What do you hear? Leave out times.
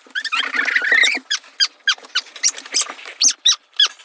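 Children's high-pitched voice squeals.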